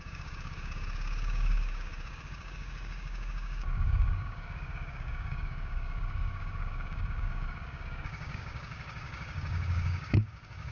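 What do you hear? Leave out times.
Go-kart engines running on a kart track, heard from the driver's seat as a steady low rumble, changing abruptly where the footage is cut.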